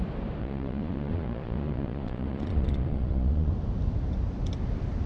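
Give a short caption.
Surf breaking on rocks and wind buffeting the microphone: a steady rushing noise, heaviest in the low end.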